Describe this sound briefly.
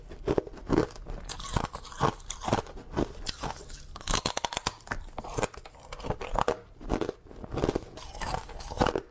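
Pieces of clear ice crunched and chewed right at a clip-on microphone: a dense, unbroken run of sharp cracks and crunches.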